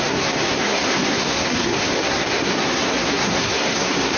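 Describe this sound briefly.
Steady rain falling: an even hiss that holds level without breaks.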